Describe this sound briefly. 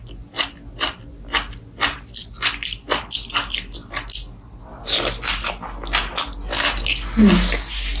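Close-miked eating sounds: a person chewing and biting mouthfuls of food, a steady run of short crunches and wet mouth clicks.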